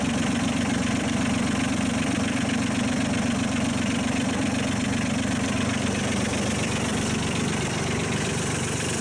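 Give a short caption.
Kubota B8200 compact tractor's diesel engine idling steadily at low rpm.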